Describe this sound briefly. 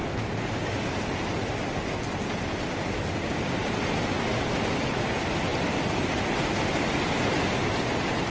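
Heavy rain pouring down steadily, an even hiss of downpour that holds at the same strength throughout.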